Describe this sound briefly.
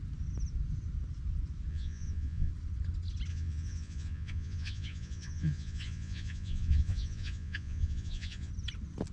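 Wind rumbling on the microphone, with scattered small clicks and cracks of grilled shrimp and clam shells being picked apart and peeled by hand.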